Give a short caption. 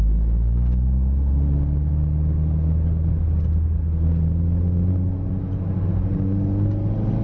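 Honda City's engine and exhaust heard from inside the cabin while driving.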